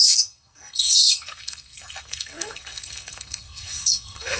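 Water splashing in a plastic basin as a hand scoops and pours it over a baby monkey being bathed: two loud splashes in the first second or so, then quieter trickling and dripping with a few faint short squeaks from the baby monkey, and a sharp splash near the end.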